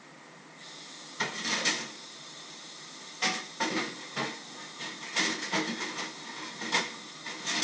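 Irregular knocks and clatters of kitchen items being handled in a lower kitchen cupboard, starting about a second in, over a steady hiss.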